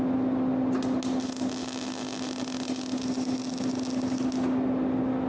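MIG welding arc from an ESAB Migmaster 250 laying a short bead on a steel chain hook and tractor bucket: a steady crackling hiss that strikes about a second in and stops near the end, over a steady low hum.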